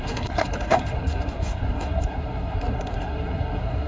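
Steady low rumble of a car cabin, with a few sharp plastic clicks and taps as a drinking straw is pushed down through the lid of a drink cup; the loudest click comes about half a second in.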